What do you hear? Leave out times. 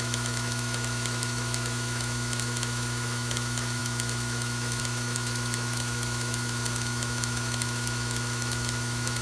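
Vibratory bowl feeder running: a steady electric hum with many small parts rattling and clicking as they vibrate along the bowl's spiral track.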